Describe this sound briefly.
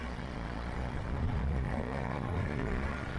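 Road traffic.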